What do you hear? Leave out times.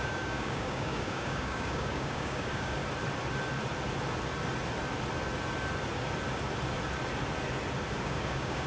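Steady, even roar of a glassblowing hot shop's gas burners and blowers running, with a low hum and a thin high whine on top.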